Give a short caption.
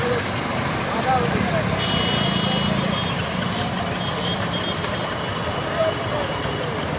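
Road traffic with motorcycle and car engines running and people's voices.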